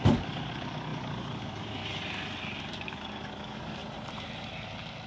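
A sharp thump about a third of a second in, then the engine of a Ford 4x4 pickup truck running steadily as the truck drives forward through deep mud ruts.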